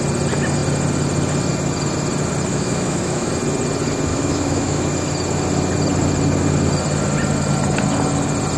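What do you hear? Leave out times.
Insects trilling.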